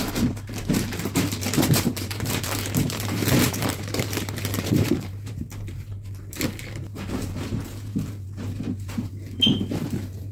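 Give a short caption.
Shopping bags and packaging crinkling and rustling as purchases are handled.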